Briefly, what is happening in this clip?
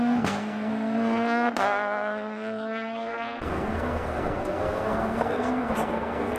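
Renault Clio hill-climb car's engine revving hard as it accelerates up the course, its pitch climbing through each gear and dropping at every shift. There is a few sharp cracks between shifts.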